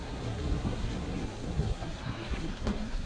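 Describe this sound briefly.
Wind buffeting the microphone and mountain bike tyres rolling over a dirt trail at speed, with scattered knocks and rattles from the bike as it runs over bumps.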